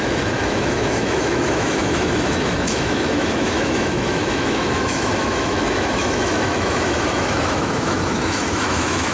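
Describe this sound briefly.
Freight train of tank cars and high-sided gondolas rolling past on the rails: a loud, steady rumble of wheels and cars passing by.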